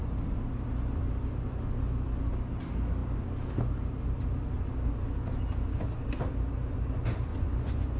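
Steady low hum of commercial pizza-kitchen machinery, with a scattering of short taps and clicks as a cardboard pizza box is handled and folded on the counter.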